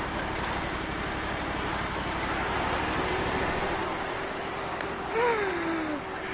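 John Deere X730 riding mower's engine running steadily while the mower steers itself on GPS autosteer. There is a short falling laugh a little over halfway through.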